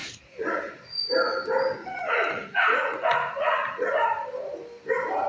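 Dogs barking again and again from about half a second in, with a sharp click just before.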